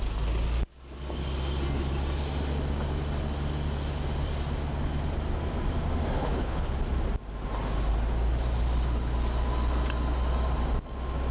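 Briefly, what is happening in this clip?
Car engine and road noise heard from inside the cabin: a steady, heavy low rumble.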